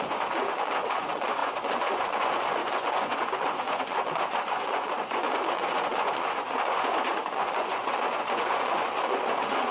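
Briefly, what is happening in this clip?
Heavy rain drumming on the metal roof of a VW Beetle, heard from inside the car as a dense, steady patter like white noise.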